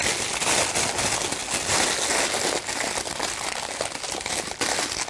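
White wrapping paper crinkling and rustling continuously, with irregular small crackles, as hands unwrap a toy from it.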